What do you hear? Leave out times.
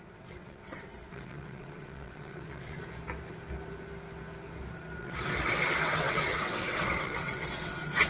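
Sharpened chef's knife slicing through a sheet of glossy magazine paper, a paper test of the edge.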